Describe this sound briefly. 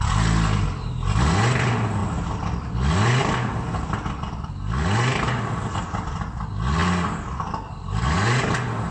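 Audi TT RS Plus's turbocharged 2.5-litre inline five-cylinder engine, heard at the exhaust.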